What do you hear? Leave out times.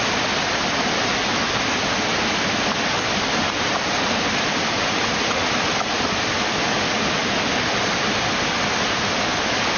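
Steady rush of a small waterfall cascading over rocks into a stream.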